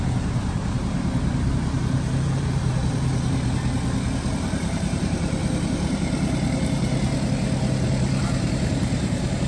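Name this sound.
pickup truck engine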